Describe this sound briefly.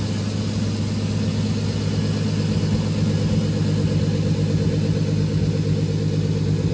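BMW E30's turbocharged M52 straight-six idling steadily through a new 3-inch stainless turbo-back exhaust.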